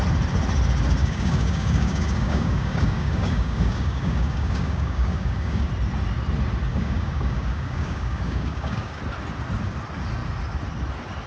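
Norfolk Southern diesel freight locomotives passing, a deep steady rumble that grows quieter over the last few seconds.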